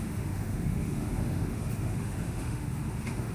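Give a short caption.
Heavy diesel truck engine running steadily, with a low rumble, as a dump truck passes close by, mixed with the engines of passing cars and motorcycles.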